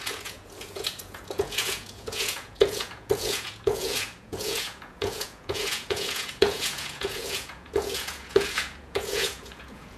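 A paint brayer is rolled back and forth over paper through a layer of oil paint mixed with cold wax medium, spreading it thin. The strokes come about twice a second and stop shortly before the end.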